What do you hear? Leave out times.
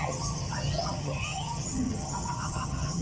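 Outdoor insects, crickets or similar, droning steadily at a high pitch, with scattered short bird chirps over them.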